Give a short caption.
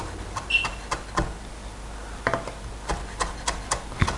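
Chef's knife chopping fresh parsley on a wooden cutting board.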